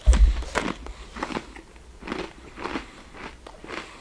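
A crisp fortune cookie being bitten and chewed, with a low thump about a quarter-second in, then a run of irregular crunches.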